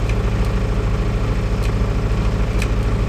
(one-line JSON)
{"title": "berlin: liberdastraße - the city, the country & me: generator", "date": "2010-08-20 01:37:00", "description": "generator at a construction site of a combined sewer\nvarious distances between recorder and generator\nthe city, the country & me: august 20, 2010", "latitude": "52.49", "longitude": "13.43", "altitude": "43", "timezone": "Europe/Berlin"}